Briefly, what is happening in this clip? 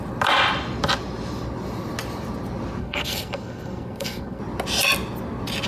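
Chef's knife knocking and scraping on a plastic cutting board while garlic cloves are cut.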